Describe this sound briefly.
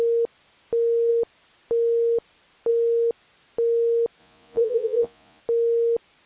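Isochronic tone.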